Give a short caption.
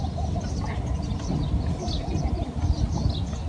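Small birds chirping and twittering in garden trees, many short high calls scattered throughout, over a steady low rumble.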